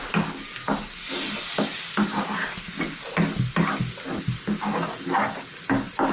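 A spoon stirring and scraping a thick besan dal mixture in a steel kadai, with repeated scrapes about two a second over the sizzle of the mixture frying in the hot pan.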